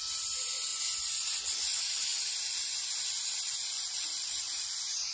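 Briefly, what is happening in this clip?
High-pressure air hissing out of a Monel PCP air rifle's 4000 psi air tube as it is bled slowly through a male quick-coupler pressed into the valve, the hiss swelling and fading. The tube is being emptied this way because the teflon valve blocks the transfer port, so firing will not release the air.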